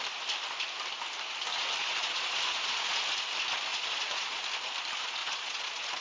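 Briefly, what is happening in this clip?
Heavy hail and rain pelting down on the roof overhead and the surroundings.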